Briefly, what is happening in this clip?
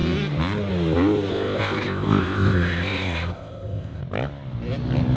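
Motocross dirt bike engines being ridden hard, the pitch climbing and dropping again and again with throttle and gear changes.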